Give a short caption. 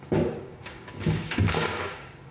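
Handling clatter of a plastic hand-crank vegetable spiralizer and its green plastic blade plates on a wooden table: several sharp knocks and thuds with scraping and sliding noises in between.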